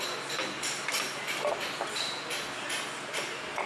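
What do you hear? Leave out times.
Irregular metallic clicks and clinks from a hand tool working the primary shoe's hold-down spring and retainer on a drum brake backing plate, as the last brake shoe is worked free.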